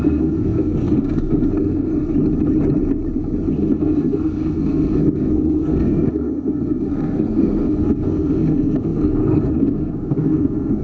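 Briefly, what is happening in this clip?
Ultra4 off-road race car's engine running continuously under load as it drives a rough trail, heard on board.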